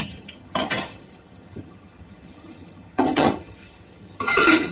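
Two sharp clicks from a spark gas lighter at the stove burner, then two metal clanks as a pressure cooker is handled on the stove.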